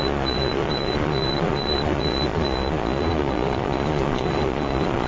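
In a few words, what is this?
radiation detector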